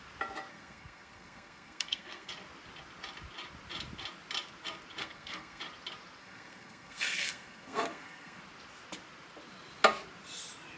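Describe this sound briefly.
Steel parts clanking and clinking as a hydraulic thumb's mounting bracket and pins are handled and fitted to a mini excavator's stick: irregular metal knocks.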